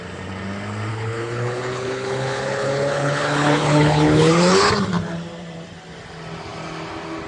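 Car engine revving hard, its pitch climbing steadily for about five seconds over a growing hiss, as the car spins its wheels in the snow. About five seconds in the revs drop off sharply, and the engine runs on lower and steadier.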